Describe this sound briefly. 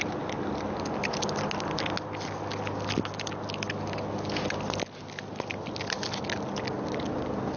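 A steady low mechanical hum, with the handling noise of a dog-worn camera on top.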